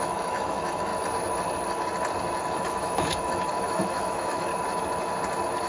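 Sealey SM27 bench lathe running steadily in forward on its slow belt speed: the electric motor, belt drive and change-gear train turning the leadscrew together, with a steady whine under an even mechanical whirr.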